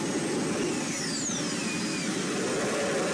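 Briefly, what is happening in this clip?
MTT Turbine Superbike Y2K's Rolls-Royce Allison gas turbine starting up and running, really loud.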